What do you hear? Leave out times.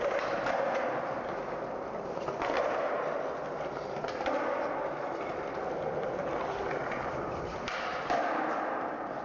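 Skateboard wheels rolling steadily over a smooth, hard tiled floor, with a handful of sharp clacks as the board's tail and wheels strike the floor.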